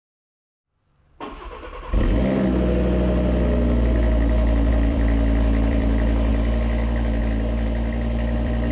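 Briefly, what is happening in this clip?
Audi TT RS 8S's turbocharged 2.5-litre five-cylinder engine with the stock exhaust and petrol particulate filter, cold-started.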